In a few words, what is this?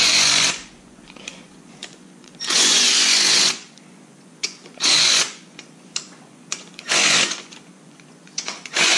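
cordless ratchet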